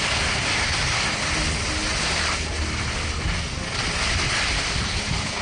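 Wind buffeting the phone's microphone outdoors: a rushing noise with a low rumble that swells and eases in gusts.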